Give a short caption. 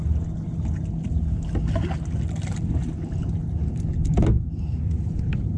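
Knocks and clicks of fishing gear against a plastic kayak hull while a caught fish is handled with a lip grip.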